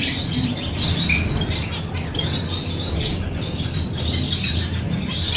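A room of small cage birds, zebra finches among them, chirping: many short, high calls overlapping one another.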